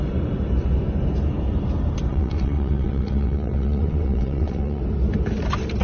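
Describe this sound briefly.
Steady low rumble of a car heard from inside its cabin, with a few faint ticks.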